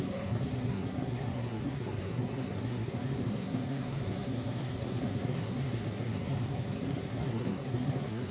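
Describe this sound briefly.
HVLP spray gun hissing with compressed air as it sprays 2K primer, in two long passes.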